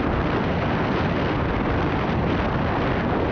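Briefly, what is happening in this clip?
Loud, steady wind noise buffeting a helmet-mounted camera's microphone at riding speed down a dirt trail, with no engine note.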